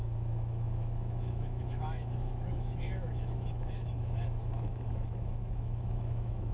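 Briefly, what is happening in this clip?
Polaris Ranger XP 1000 Northstar side-by-side driving along a field track, heard from inside its closed cab.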